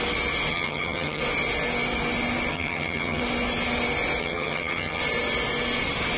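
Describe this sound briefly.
Oil pyrolysis plant machinery running.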